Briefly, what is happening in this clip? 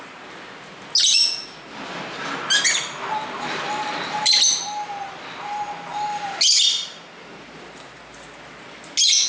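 Pet lovebirds giving sharp, high-pitched chirps.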